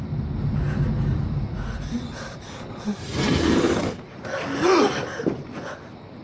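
A person breathing hard: a long noisy breath about three seconds in, then a short voiced gasp near five seconds, after a low rumble in the first two seconds.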